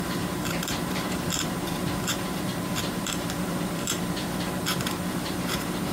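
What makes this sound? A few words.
dental curette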